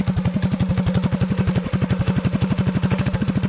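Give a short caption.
Predator 212cc single-cylinder engine on a DoodleBug DB30 mini bike, in Stage 1 tune with the governor removed, idling just after a first-pull start with the choke off.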